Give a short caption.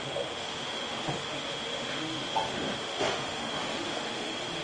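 Steady room noise with a thin high-pitched whine running under it, and a few knocks and bumps.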